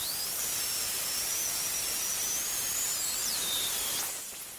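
Drill press boring a twist bit into a steel plate: a loud hissing cutting noise with a high squeal from the bit that rises, wavers, then drops and fades about four seconds in. The noise cuts off suddenly near the end.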